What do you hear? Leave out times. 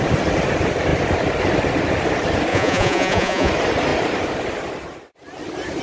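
Ocean surf washing up a sandy beach: waves breaking and running up the shore in a steady rush of water.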